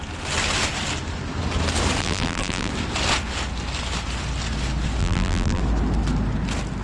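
Dry twigs and fallen leaves rustling and crackling as a hand pushes through the forest-floor litter, loudest from about a second to three and a half seconds in, over a steady low rumble.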